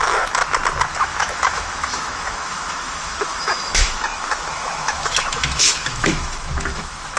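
A squirrel feeding on sunflower seeds at a hanging metal bird feeder close by, making a run of irregular clicks and taps. The taps are thickest in the first couple of seconds, with one sharper click about four seconds in.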